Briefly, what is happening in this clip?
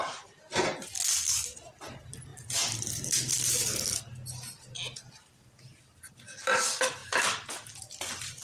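Dry onion and garlic skins being peeled and torn by hand, with a knife scraping and clinking against ceramic plates, in irregular short bursts with pauses between.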